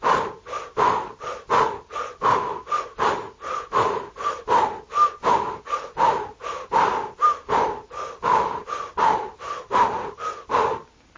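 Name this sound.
breathing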